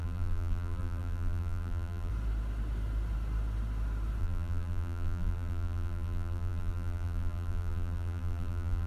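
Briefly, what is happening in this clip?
Steady low rumble of a Mercedes-Benz car driving along a road, heard from inside the cabin: engine and tyre noise at an even cruising speed.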